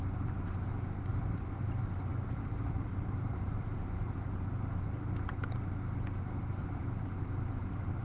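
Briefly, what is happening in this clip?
Steady low electrical hum and hiss from a trail camera's microphone.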